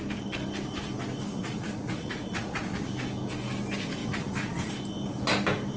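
Silicone pastry brush dabbing a melted butter-and-oil mix onto thin, crinkled phyllo sheets in a glass baking dish: faint, irregular soft crackles and taps, with one louder tap near the end, over a steady low hum.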